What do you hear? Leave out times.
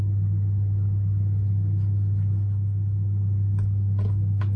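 A steady low hum.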